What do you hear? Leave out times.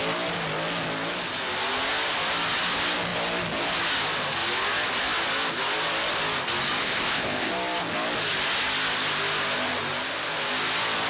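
Supercharged 700-plus-cubic-inch Chevrolet big-block V8 in an old Ford F100 pickup revving hard through a burnout, the engine note rising and falling over and over as the rear tyres spin.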